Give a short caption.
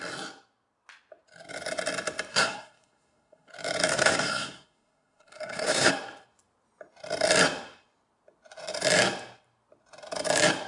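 A narrow 3 mm carving gouge cutting walnut by hand: about twenty separate scraping strokes, each one a gouge pushed along the grain.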